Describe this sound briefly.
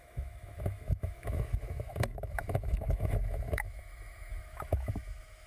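Muffled underwater sound heard through a GoPro housing: a steady hum.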